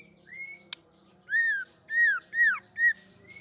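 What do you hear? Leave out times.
White-rumped shama calling: loud, arched whistled notes in quick runs of three or four, between stretches of softer rapid chattering notes.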